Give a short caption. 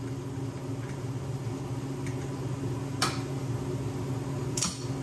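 Steady low machine hum in a metal shop.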